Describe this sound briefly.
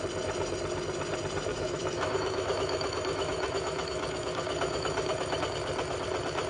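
Bridgeport milling machine running a 3-inch face mill across the steel top of a railroad-rail anvil, a steady cutting sound with a hum.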